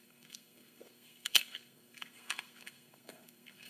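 A few separate sharp clicks and knocks of hard plastic Beyblade tops and launcher parts being handled, the loudest about one and a half seconds in, over a faint steady hum.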